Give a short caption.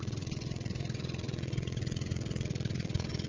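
An engine running steadily at an even pitch and level, with no change in speed.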